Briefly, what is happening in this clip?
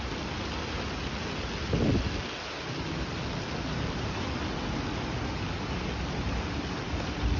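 Heavy rain and floodwater running through a street, a loud, steady hiss.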